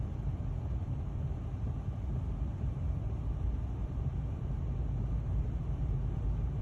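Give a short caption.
Steady low drone of a semi-truck's diesel engine with tyre and road noise, heard inside the cab while driving on a snow-covered highway.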